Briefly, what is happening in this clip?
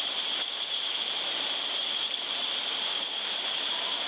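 Pilfer-proof cap making machinery, with its conveyor and elevator switched on, running: a loud, steady whirring noise with a high whine.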